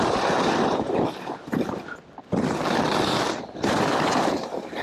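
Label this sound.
skis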